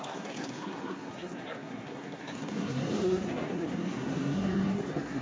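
Loud street noise: traffic, with a vehicle engine running close by from about two and a half seconds in, and indistinct voices of passers-by.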